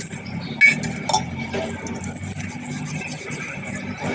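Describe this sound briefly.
Copper vessels clinking as they are handled.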